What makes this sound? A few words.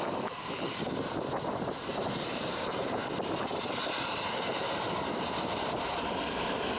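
jet engine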